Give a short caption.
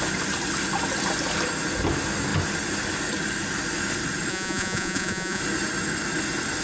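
Kitchen tap running steadily into a plastic basin of water in a stainless steel sink while salted fish is rinsed by hand under the stream, with a few short knocks.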